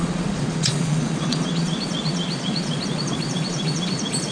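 A bird chirping over and over, short high chirps about three or four a second, with one sharp click about a second in.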